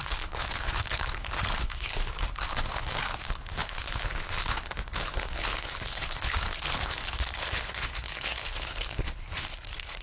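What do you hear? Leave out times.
Paper bags being crinkled and crumpled by hand: a dense, rustling crackle.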